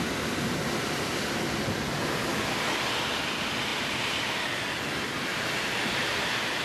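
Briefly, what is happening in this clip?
Steady rush of air over an engineless glider's canopy and airframe in flight, an even hiss with no engine sound.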